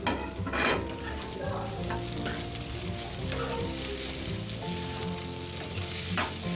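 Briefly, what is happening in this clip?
Chopped ivy gourd (dondakaya) tipped into hot oil in a non-stick frying pan and stirred with a metal spoon: a steady sizzle.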